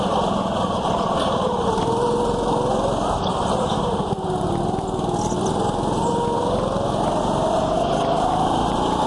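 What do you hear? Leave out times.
Go-kart engines running hard on a kart track, the revs rising and falling repeatedly as the karts speed up and slow for the bends.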